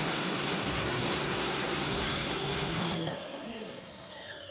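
Karcher K1900PS electric pressure washer running with its water jet spraying, a steady motor hum under the hiss of the spray. About three seconds in, the spray stops and the motor winds down with a falling whine.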